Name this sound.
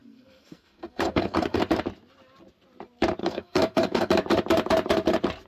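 baking pan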